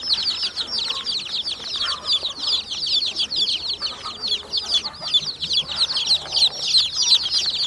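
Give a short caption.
Domestic chicks peeping.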